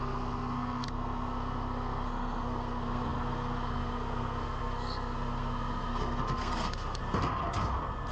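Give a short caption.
Truck engine running steadily, powering the grapple loader's hydraulics, with tones that step up and down in pitch as the control levers are worked.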